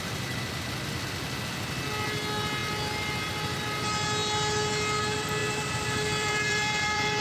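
Train horn sounding one long, steady note starting about one and a half seconds in, over the low rumble of idling motorbikes and traffic waiting at the crossing.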